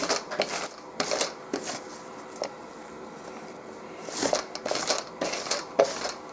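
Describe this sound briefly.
Sticky lint roller rolled back and forth over a polyester waffle-weave tea towel, rasping in a quick series of short strokes.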